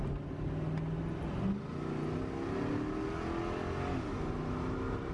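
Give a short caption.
Nissan Patrol SUV's engine accelerating hard.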